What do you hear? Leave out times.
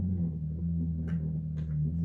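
Fisher & Paykel Smart Drive washing-machine motor run as a generator, its rotor being turned: a low humming drone whose pitch rises and falls with the rotor's speed.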